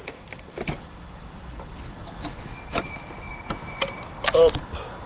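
Scattered clicks and knocks from the loose, broken camera mount on a Traxxas E-Revo 2 RC truck rolling slowly over cobbles, with a faint steady whine through the middle.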